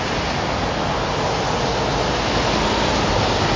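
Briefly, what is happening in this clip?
A steady rushing roar from a Boeing 777-300ER's GE90 jet engines as thrust is applied for the takeoff roll, mixed with heavy rain and wind on the microphone. It grows gradually louder.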